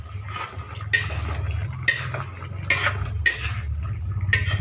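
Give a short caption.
Spatula scraping and knocking against a large metal wok while a thick stew of pork, corn and potato is stirred, over a low steady rumble.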